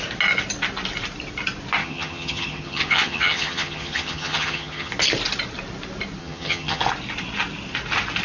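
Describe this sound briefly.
Hands picking through a bowl piled with boiled crawfish: scattered clicks and crackles of the hard shells knocking against each other and the bowl.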